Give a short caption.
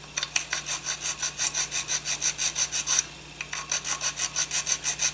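A thin sanding stick rubbed back and forth over the glued seam of a plastic model kit, sanding it smooth.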